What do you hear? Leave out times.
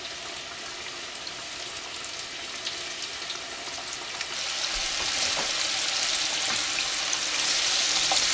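Battered fish pieces deep-frying in hot peanut oil in a pot.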